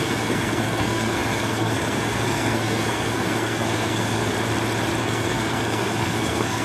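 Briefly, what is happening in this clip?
Air conditioner running: a steady, unchanging mechanical hum.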